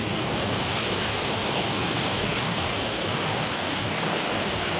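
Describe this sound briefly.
Steady, even rushing noise with no distinct events, like running water or wind.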